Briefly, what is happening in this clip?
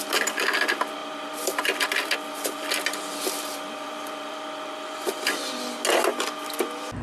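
Plastic grocery bag rustling and crinkling.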